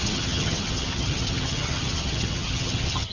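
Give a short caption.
Quail pieces sizzling and searing on a hot surface over a wood fire.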